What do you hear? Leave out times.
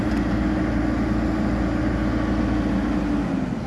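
Bobcat telehandler's diesel engine running close by.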